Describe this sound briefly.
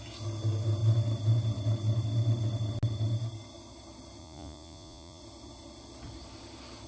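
A faceting machine's lap spins with a quiet steady hum.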